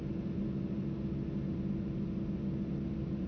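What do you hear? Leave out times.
Tractor engine running under load while it powers a Teagle Tomahawk 8500 bale processor shredding and blowing straw bedding, a steady mechanical drone.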